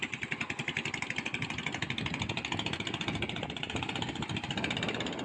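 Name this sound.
boat engine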